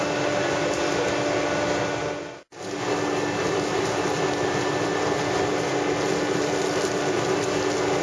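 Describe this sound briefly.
Industrial furnace and its machinery running.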